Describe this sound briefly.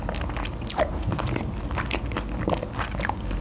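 A person chewing sushi rolls close to the microphone, with many short wet mouth clicks and smacks at an irregular rate.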